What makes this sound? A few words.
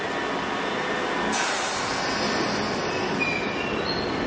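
subway train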